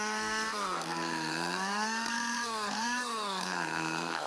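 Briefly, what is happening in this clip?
Big two-stroke chainsaw running under load in the felling cut through a santol trunk, its engine note wavering slightly.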